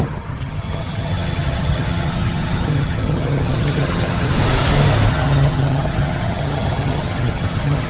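A motor vehicle driving, with a steady low engine and road rumble that grows louder about a second in and then holds even.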